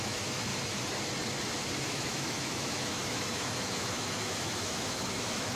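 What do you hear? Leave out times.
Tammermatic RoboJet tunnel car wash machinery running: a steady, loud rush with a faint steady hum underneath.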